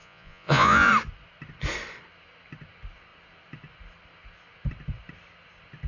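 A loud, exasperated sigh-like vocal noise about half a second in, then a softer breath. After that come scattered faint soft clicks and knocks from working the computer's colour picker.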